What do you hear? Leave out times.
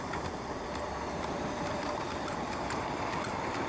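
7¼-inch gauge miniature steam locomotive and its wagons running close by: steady running noise with many sharp clicks from the wheels on the track, and steam blowing at track level.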